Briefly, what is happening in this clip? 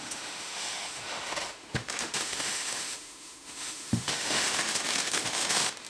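Plastic grocery bags and packaging crinkling and rustling as groceries are unpacked, with knocks and clicks of items being set down on a shelf and countertop.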